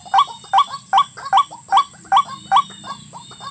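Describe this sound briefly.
Watercock calls.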